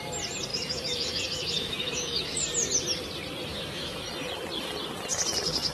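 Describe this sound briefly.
Several songbirds singing at once in a faint spring dawn chorus: scattered high chirps and quick rattling trills over a steady background hiss.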